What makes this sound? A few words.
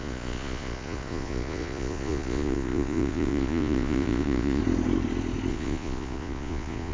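garage door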